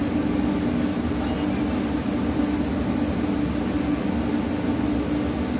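Steady machinery drone of a gas tanker at anchor, a constant low hum with noise over it that keeps an even level.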